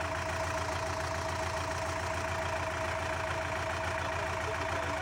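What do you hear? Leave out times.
Soviet MTZ (Belarus) tractor's diesel engine idling steadily, with an even low pulse and a steady whine above it.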